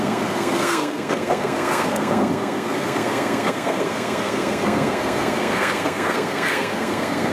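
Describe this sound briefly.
Road noise inside a moving car on a wet road: steady tyre and engine noise, with a few brief whooshes.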